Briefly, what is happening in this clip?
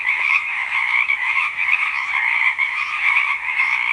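A chorus of Pacific chorus frogs (Pacific treefrogs), many overlapping ribbit calls running together into a dense, unbroken din.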